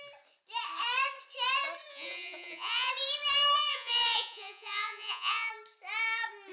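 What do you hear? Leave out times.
A little girl singing loudly, a string of held, pitched notes broken by short pauses.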